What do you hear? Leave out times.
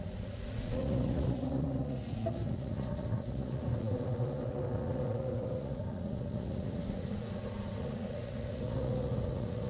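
Multirotor drone's electric motors and propellers buzzing steadily, heard from its onboard camera.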